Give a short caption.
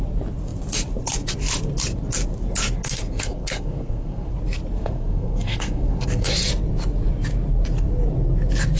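Crisp panipuri shells crunching while being chewed and cracked open by hand, close to the microphone: many short, irregular crackles.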